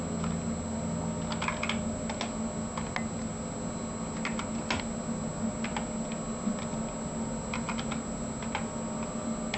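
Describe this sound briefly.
Computer keyboard being typed on in short, irregular runs of keystrokes while logging in and entering a shell command.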